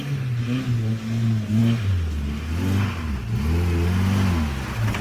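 Lifted 1983 Toyota Hilux's fuel-injected 22RE four-cylinder engine revving up and down under load as the truck crawls through deep muddy ruts, its pitch dipping low about two seconds in and again near the middle.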